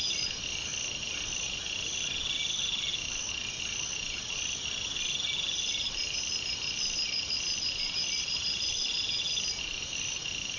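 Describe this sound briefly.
Night chorus of calling insects.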